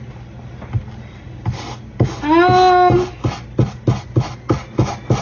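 Paintbrush strokes on a canvas: a few soft strokes, then a quick, even run of short scratchy strokes, about three a second, in the second half. About halfway through there is a short hummed note from the painter.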